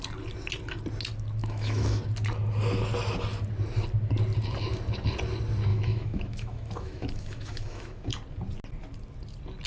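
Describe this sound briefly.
Close-miked eating of oily mutton curry and rice by hand.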